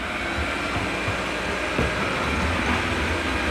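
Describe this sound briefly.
Proscenic 850T robot vacuum running, fitted with its water tank and mopping pad.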